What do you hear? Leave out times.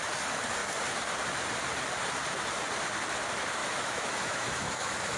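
Steady rush of a shallow stream flowing over a rocky ford.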